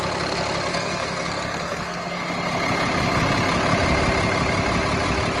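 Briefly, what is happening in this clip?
The diesel engine of a 2008 Kenworth T300 medium-duty truck idling steadily.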